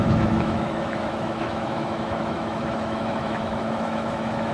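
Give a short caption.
Tractor engine running steadily under load while driving a McHale F5500 fixed-chamber round baler picking up and baling grass.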